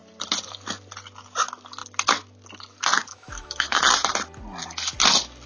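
Packaging being cut and torn open by hand: an irregular run of crinkling, crunching rustles, busiest in the second half.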